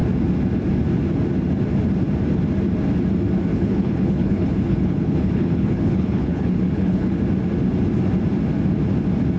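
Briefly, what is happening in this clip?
Cabin noise of a Boeing 737-800 taxiing, its CFM56-7B engines at low taxi power: a steady low drone with no change in level.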